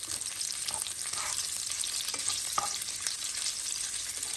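Small pork cubes sizzling in vegetable oil in a stone-coated non-stick frying pan, stirred with a spatula that scrapes and taps the pan a few times.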